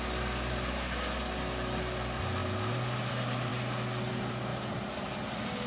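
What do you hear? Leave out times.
LS XP7102 tractor's engine running under load, driving a Kemper Champion C2200 forage harvester that chops standing corn for silage and blows it into a trailer: a loud, steady machine din.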